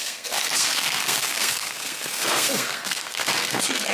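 Plastic grocery bags and snack bags rustling and crinkling loudly as groceries are pulled out and handled, in two long stretches with a brief lull near the middle.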